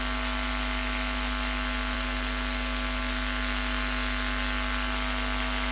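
Steady electrical mains hum with an even hiss and a thin high whine, unchanging in level.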